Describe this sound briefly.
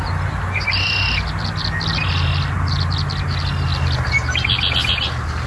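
Small birds chirping in short bursts, about five calls spread through the stretch, over a steady low rumble.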